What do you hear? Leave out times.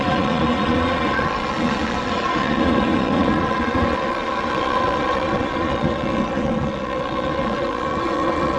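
Talaria Sting electric dirt bike under way: a steady whine from its electric motor and drivetrain, drifting slightly in pitch with speed, over fluttering wind rush on the microphone.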